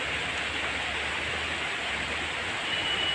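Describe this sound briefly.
Floodwater rushing down a stepped channel, a steady loud torrent.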